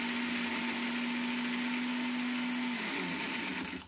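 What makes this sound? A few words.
mixer grinder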